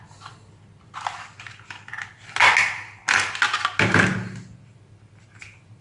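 Thin clear plastic blister packaging crackling and rustling as a headlamp is pulled out of it by hand. It comes as irregular crinkles and taps, loudest in a burst about two and a half to four seconds in.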